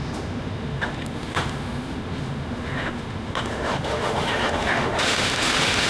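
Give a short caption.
Kitchen handling sounds over a bowl of oatmeal: a few sharp clicks of a spoon and containers.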